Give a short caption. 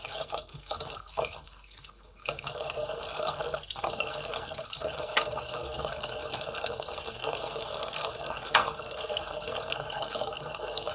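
Tap water running into a plastic basin of Malabar spinach leaves, with small splashes as a hand turns the leaves under the stream.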